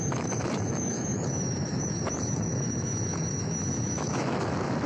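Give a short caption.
Wind buffeting the microphone of a moving motorbike, a steady loud rush over the bike's road and engine noise.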